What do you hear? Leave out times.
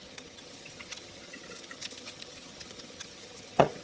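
Egg fried rice sizzling in a small frying pan on a portable butane stove, a steady crackle of frying with small pops.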